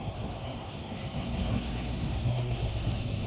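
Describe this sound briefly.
Freight train passing.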